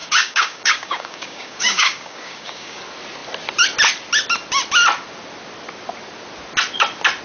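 Short, sharp squeaky mouth sounds in quick runs of three to six, coming in four bursts with quiet gaps between.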